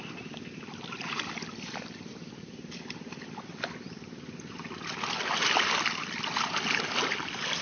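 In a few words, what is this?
water splashing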